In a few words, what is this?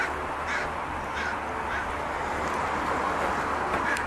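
crow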